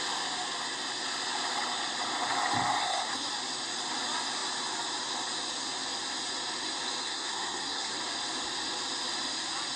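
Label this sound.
tractor engine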